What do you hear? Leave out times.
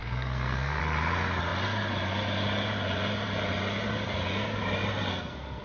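Diesel engine of a MAN truck-trial truck running and revving as it drives over rough off-road terrain.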